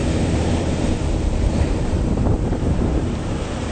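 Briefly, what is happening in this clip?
Ocean surf breaking and rushing against the base of a sea cliff, with wind buffeting the microphone.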